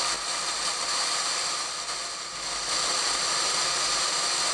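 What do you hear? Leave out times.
Heavy wind noise buffeting a camera sealed in a waterproof case on the outside of a Pontiac Fiero at track speed, with the car's engine faintly beneath.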